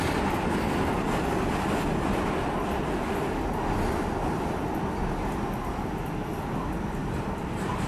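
New York City subway trains running side by side through a tunnel: a steady low rumble of wheels on rails, heard from inside one of the cars.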